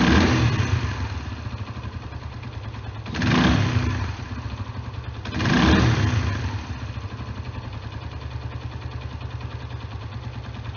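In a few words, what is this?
motorcycle exhaust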